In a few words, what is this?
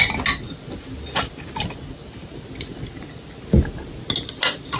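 dishes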